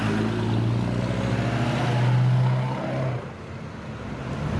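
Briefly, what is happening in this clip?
Several cars and trucks pulling away and passing one after another, their engines revving and rising in pitch as they accelerate.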